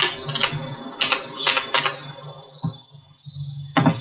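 Computer keyboard keys being typed, a run of quick irregular clicks that thins out after about two seconds, with one last keystroke near the end.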